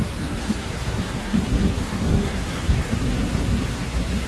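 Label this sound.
thunderstorm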